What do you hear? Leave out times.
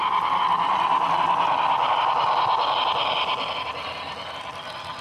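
Model train running past on the layout's track.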